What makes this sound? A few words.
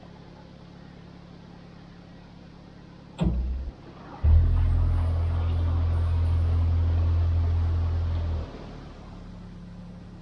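boat engine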